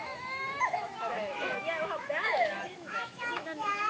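Toddlers' high-pitched voices: drawn-out whining, crying sounds that glide up and down, with a few short clicks near the end.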